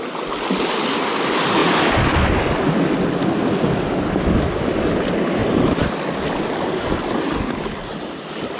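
Sea waves washing over the rocks, swelling about one to two seconds in, with wind buffeting the microphone.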